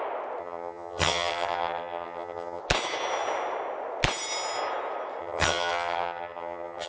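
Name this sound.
revolver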